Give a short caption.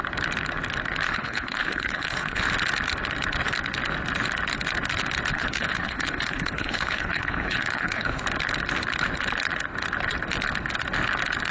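Onboard sound of a 1998 BMW R850R motorcycle riding in the rain.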